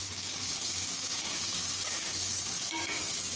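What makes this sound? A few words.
frying food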